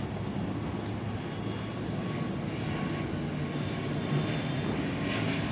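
ATR 72-600 twin-turboprop airliner on approach to land, its engines and propellers making a steady drone that grows a little louder near the end.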